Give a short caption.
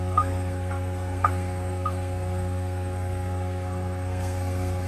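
Steady electrical mains hum with a few fixed tones.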